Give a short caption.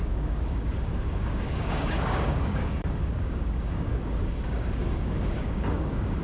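A loaded CSX rock train's open hopper cars rolling past close by: a steady heavy rumble of steel wheels on rail.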